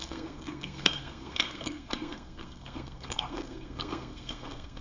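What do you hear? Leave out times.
Close-miked chewing of macarons by two people: soft, sticky mouth sounds broken by many small, irregular crisp clicks.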